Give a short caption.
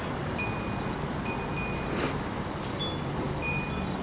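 A wind chime ringing faintly now and then, its short notes at a few fixed high pitches, over a quiet outdoor background.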